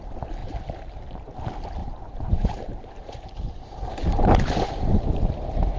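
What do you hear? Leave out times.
Wind buffeting the microphone over choppy sea water around a wading angler.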